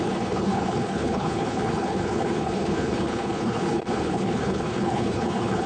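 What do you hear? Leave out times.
Steady drone of an aircraft's engine heard from inside the cabin, several fixed tones over a constant rushing noise.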